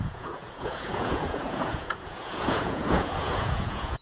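Wind buffeting the microphone: a loud, rough rumble that gusts up and down, starting and stopping abruptly.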